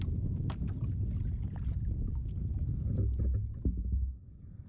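Wind buffeting the microphone as a loud low rumble, with scattered light taps and knocks from a fishing kayak on choppy water; the wind rumble drops away about four seconds in.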